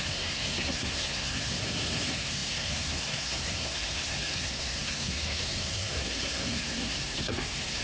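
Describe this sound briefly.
Hot oil sizzling steadily as sliced potatoes fry in a pan.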